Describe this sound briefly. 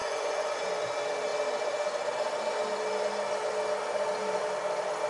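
Milling machine cutting into a wooden shotgun stock held in a vise: a steady motor hum under a continuous rasping cut through the wood.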